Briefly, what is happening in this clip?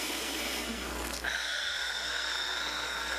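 A steady low hum.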